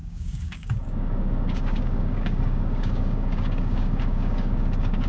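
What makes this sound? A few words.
truck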